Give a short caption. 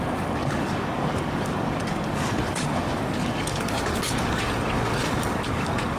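A few sharp knocks and clatters as a ladder is handled and set in place, over a steady background rumble.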